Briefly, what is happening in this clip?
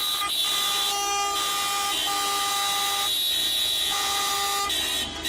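Several car and van horns honking at once from a passing convoy, long held blasts at different pitches overlapping and stopping and starting throughout.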